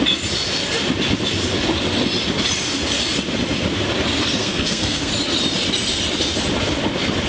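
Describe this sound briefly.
Freight locomotive air horn.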